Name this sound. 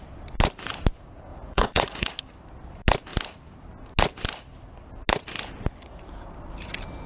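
pistol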